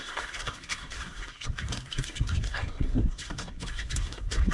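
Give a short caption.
Sea water sloshing and lapping against the hull of an outrigger boat, with irregular small splashes and knocks.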